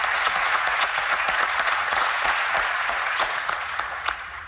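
Studio audience applauding, a dense patter of clapping that dies away over the last second or so.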